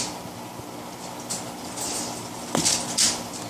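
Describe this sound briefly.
A puppy's claws and paws clicking on a hard floor and knocking against a wire cage as it plays around it: scattered sharp clicks and rattles, about seven in all.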